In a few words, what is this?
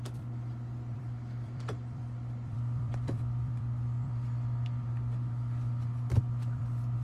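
trading cards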